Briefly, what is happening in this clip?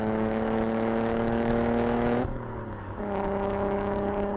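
An Alfa Romeo Spider's 3-litre 24-valve Busso V6 accelerating hard through three gears, its note rising with a short break at each upshift and each pull longer than the last.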